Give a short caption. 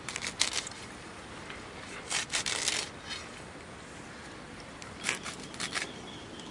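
Fresh leafy greens being sliced finely against an upright boti blade, in four short bursts of quick crisp cuts.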